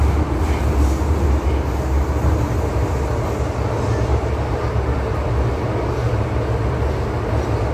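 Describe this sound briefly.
MTR M-Train electric multiple unit running between stations, heard from inside the carriage: a steady, loud low rumble of wheels and running gear.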